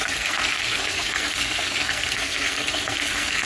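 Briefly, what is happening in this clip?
Kingfish steaks frying in a pan of hot oil.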